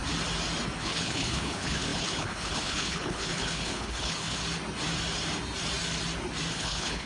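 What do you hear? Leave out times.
Flatbed inkjet printer running, its print-head carriage sweeping back and forth.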